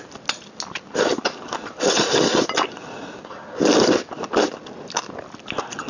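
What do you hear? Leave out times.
Close-miked eating of Buldak spicy chicken noodles.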